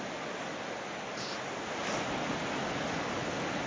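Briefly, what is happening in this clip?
Ocean surf washing steadily onto a sandy beach and rocks.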